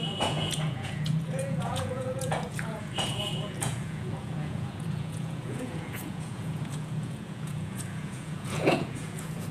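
People eating noodles with chopsticks: slurping and chewing with light clicks of chopsticks on bowls, over a steady low hum. A sharper knock comes near the end.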